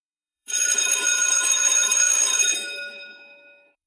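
Electric school bell ringing loudly with a fast, rattling flutter, starting about a second in, then cutting off and ringing out over about a second.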